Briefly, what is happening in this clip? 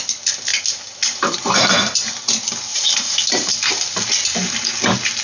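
Wooden spatula scraping and knocking against a stainless steel pan while scooping out hash.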